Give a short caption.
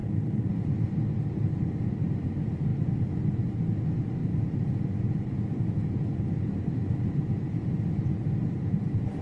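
John Deere combine running while harvesting wheat, heard from inside the cab.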